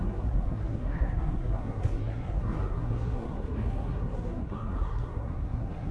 Kottbusser Tor, Berlin, Deutschland - soundwalking in the pandemic
Berlin, Kottbusser Tor, walking through the station on different levels. Only a fraction of people are here, compared to normal crowded workdays, trains are almost empty
(Sony PCM D50, Primo EM172)